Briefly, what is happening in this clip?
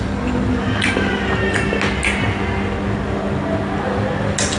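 Close-up eating sounds as rice and chicken are eaten by hand: about ten sharp wet clicks and smacks at uneven intervals, over a steady low hum.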